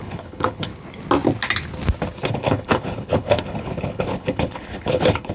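Irregular light clicks and taps of a screwdriver and hands on the metal chassis of an NAD 3020 amplifier as the screws holding its faceplate are taken out.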